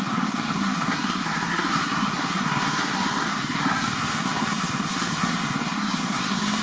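A small engine running steadily, an even low drone.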